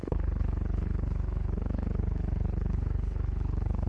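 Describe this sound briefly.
Steady drone of an aircraft's piston engines heard from inside the cabin, the pitch wavering slightly.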